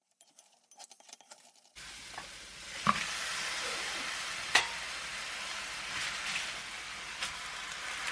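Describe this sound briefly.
Minced garlic and shrimp sizzling in hot oil in a ceramic-coated wok while being stirred.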